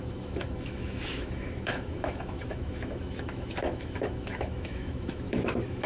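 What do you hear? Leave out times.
Pancake batter being stirred in a plastic container.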